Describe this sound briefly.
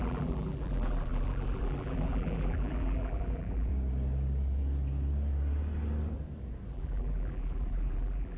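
Street traffic: vehicles passing with a steady low rumble.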